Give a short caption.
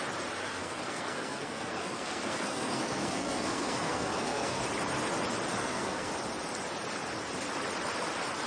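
Ocean waves breaking and washing over a rocky shore.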